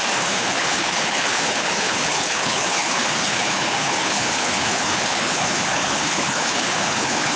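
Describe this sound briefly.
Fast, shallow river rushing over stones and boulders in white-water rapids.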